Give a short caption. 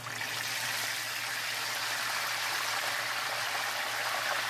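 Chicken skin dropped into hot frying oil.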